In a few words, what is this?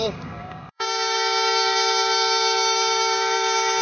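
locomotive horn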